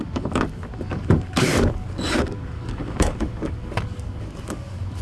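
Irregular clicks and knocks of tools working loose the screws and clips of a Toyota FJ Cruiser's front fender, with two short scraping noises near the middle.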